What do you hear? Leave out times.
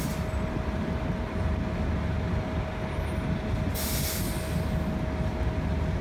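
Transit bus engine running with a steady low rumble and a constant hum as the bus creeps into the bay and stops.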